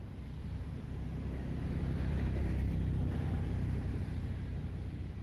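A road vehicle passing by: its engine and tyre noise swell to a peak about three seconds in, then fade away.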